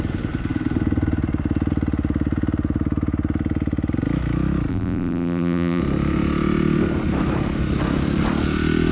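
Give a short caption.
2017 Honda CRF250 dirt bike's four-stroke single-cylinder engine running while riding, holding a steady pitch for a long stretch.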